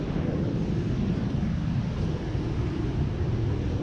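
Steady roar of rushing river rapids, with wind on the microphone.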